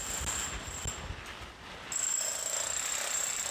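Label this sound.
hammering machine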